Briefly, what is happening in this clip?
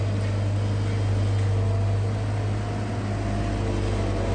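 Komatsu PC75 excavator's diesel engine running steadily at working revs, a loud low hum, while the arm lifts a bucket of soil and swings it toward the truck.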